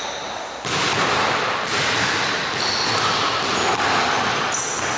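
Basketball dribbled on a hardwood gym floor during one-on-one play, with sneaker squeaks, in a reverberant hall.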